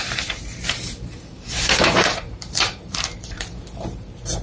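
Catalog page being turned by hand: short rustles and flaps of the paper, the loudest about one and a half seconds in, with a few lighter rubs and taps after.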